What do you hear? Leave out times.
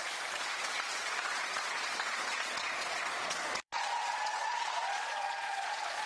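Ringside audience applauding steadily, with voices calling out over the clapping.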